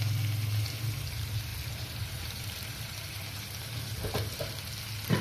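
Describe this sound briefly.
Raw chicken pieces sizzling in oil in a non-stick frying pan.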